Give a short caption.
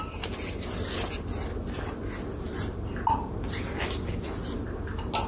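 Silicone pastry brush dabbing and spreading oil over the top filo sheet of a pie, with scattered light taps and kitchenware clinks.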